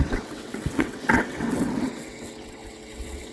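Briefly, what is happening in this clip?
Borrowed sump pump running in the ditch, a steady hum, with water trickling.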